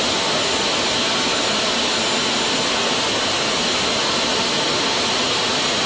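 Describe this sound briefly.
Home-built gas turbine jet engine with an afterburner tube fitted, running steadily: a loud rushing roar with a steady high turbine whine.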